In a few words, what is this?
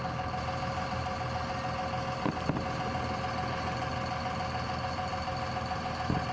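fireworks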